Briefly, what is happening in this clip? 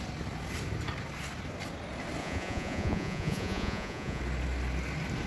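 Road traffic from an adjacent highway: a steady rumble of passing cars and trucks, with scattered clicks and knocks over it.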